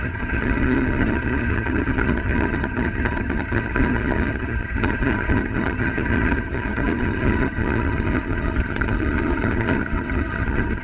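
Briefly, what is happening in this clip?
Dirt-track race car's engine running steadily, heard from inside the cockpit with wind buffeting the onboard camera's microphone.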